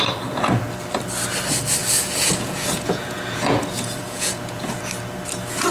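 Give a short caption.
Socket ratchet wrench clicking in quick runs while a windshield wiper arm's retaining nut is tightened, after a few scattered knocks and clicks of the wiper arm and tools being handled.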